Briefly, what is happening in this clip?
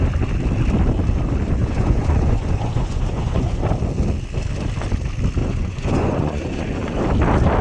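Whyte G-170 mountain bike riding fast down a dirt singletrack: steady wind rush on the action camera's microphone, with tyres rolling over dirt and the bike rattling and knocking over bumps.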